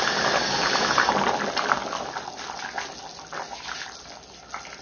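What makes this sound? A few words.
boiling pot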